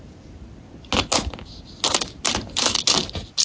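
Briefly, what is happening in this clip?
Nickels clicking and clinking against one another as they are pushed and spread out by fingers.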